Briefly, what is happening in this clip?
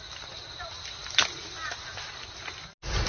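Hand pruning shears snipping through orange stems.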